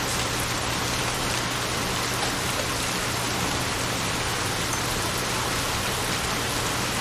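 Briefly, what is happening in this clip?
Steady rain falling on shallow water: a constant hiss of many drops, with a few louder single drops now and then.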